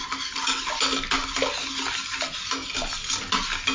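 Wire whisk stirring a thick liquid mix of cream of chicken soup, water and gravy mix in a slow cooker's stoneware crock, the wires scraping and clicking against the pot several times a second.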